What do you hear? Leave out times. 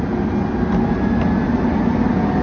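Autocar ACX Heil Freedom front-loader garbage truck running on compressed natural gas, its engine and hydraulics whining up and down in pitch, with a few sharp knocks as trash cans are emptied into the carry can on its forks.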